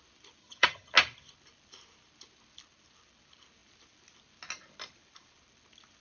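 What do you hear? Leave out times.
Small ceramic bowl and chopsticks handled at a table: scattered light clicks.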